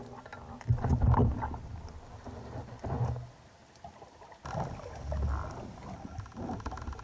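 Muffled water sloshing and splashing around an underwater camera at the sea surface, with a loud splash about a second in. After a sudden change about four and a half seconds in, quieter underwater noise with faint crackling.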